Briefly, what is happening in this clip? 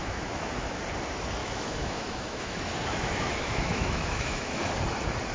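Small sea waves breaking and washing in over shallow water at the shoreline: a steady rush of surf.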